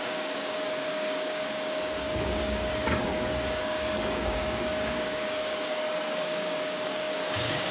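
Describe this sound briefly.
Electrolux canister vacuum cleaner running steadily: a constant motor whine under the rush of suction air, the hiss brightening and dulling as the nozzle is worked across the floor.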